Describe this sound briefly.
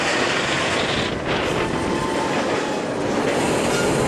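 Steel freight train rolling past: a steady, loud rumble of wheels on rail, wheels clacking over the rail joints, with stretches of high-pitched wheel squeal.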